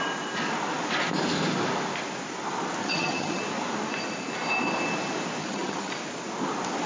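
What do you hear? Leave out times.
A rowing machine's flywheel whooshing in repeated strokes, with thin squeaks.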